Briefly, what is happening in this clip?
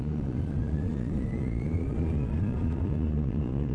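Airbus A321 turbofan engines heard from inside the cabin.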